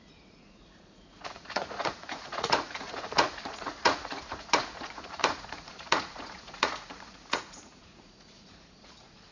Soundscapes > Nature
031 BAMBOO ROCKIN'BAMBOO LEAVES
bamboo, leaves